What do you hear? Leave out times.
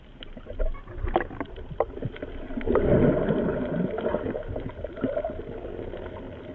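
Underwater sound through a camera housing: muffled water wash and rumble that swells and fades as the diver moves, with scattered sharp clicks and knocks.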